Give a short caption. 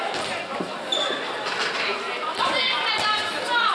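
A handball bouncing on a sports-hall floor among a few short knocks, with players calling out in the echoing hall.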